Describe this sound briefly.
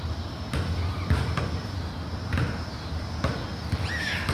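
Basketball dribbled on a hard outdoor court: a run of short, sharp bounces at a fairly even pace.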